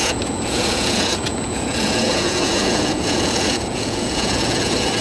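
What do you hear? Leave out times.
Laguna Revo 1836 wood lathe running with a steady high whine, while something is pressed against the spinning Afghan pine box in repeated, irregular rubbing bursts as abrasive paste is worked onto the wood.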